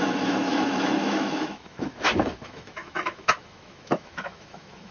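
A 3/4-horsepower bandsaw running and its blade cutting lengthwise through a log, a steady dense noise that stops abruptly about one and a half seconds in. Then come scattered knocks and scrapes of a hand tool working on the log.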